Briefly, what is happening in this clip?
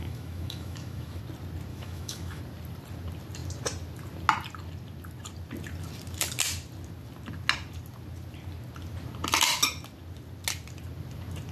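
Close-miked eating of snow crab and Dungeness crab: scattered sharp clicks, cracks and mouth smacks as shell is broken and meat is eaten.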